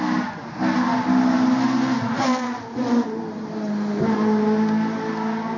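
Rally car engine revving hard, its pitch climbing and then dropping back several times as the driver changes gear or lifts off.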